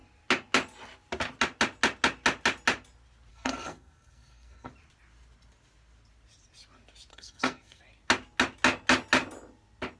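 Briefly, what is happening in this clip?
A block of wood knocking on a metal Lewin combination plane, driving a stiff, binding part together along its rods.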